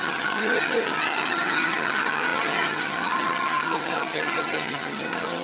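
Crowd of spectators talking, many voices overlapping into a steady chatter with no single voice standing out.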